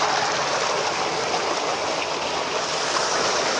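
Tubewell water gushing from an outlet pipe and splashing into a concrete tank: a steady rushing splash with no break.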